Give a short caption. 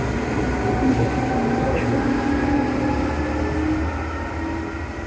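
Meitetsu 6000 series electric train accelerating away from the platform, its traction motors whining in a steadily rising pitch over the low rumble of its wheels on the rails, fading as it draws off.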